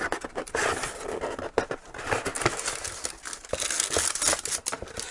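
Cardboard box being opened and its packing handled: cardboard flaps and paper rustling and scraping, with many small clicks and knocks as plastic model parts are lifted out.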